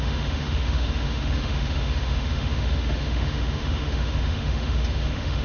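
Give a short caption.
Semi-truck diesel engine idling with a steady low rumble.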